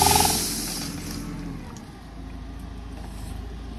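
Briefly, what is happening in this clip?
A tractor-driven olive trunk shaker runs loudly.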